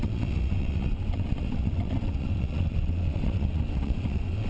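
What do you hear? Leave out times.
Acura NSX's V6 engine running under load at speed, with tyre and wind noise, heard loud and steady from inside the car's cabin.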